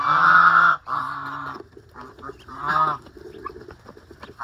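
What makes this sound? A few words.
goose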